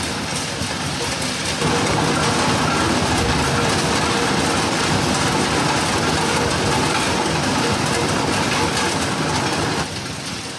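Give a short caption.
Optical colour sorting machine running a load of gum arabic lumps: a dense, steady rattle and crackle of the pieces feeding through, with rapid clicks throughout.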